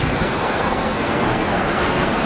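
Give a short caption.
Fast-flowing river water rushing past an inflatable raft, a steady wash of water noise with wind on the microphone.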